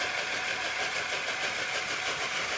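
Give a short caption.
Three-cylinder LNER A2 Pacific steam locomotive working hard with a loaded train, its exhaust beats steady and growing gradually louder as it approaches.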